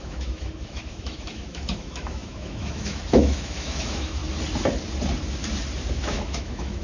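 Rustling and crackling of a large armful of fresh green fodder being carried and dumped into a wooden feeding trough, with one loud thump about three seconds in. A low rumble of wind on the microphone runs underneath.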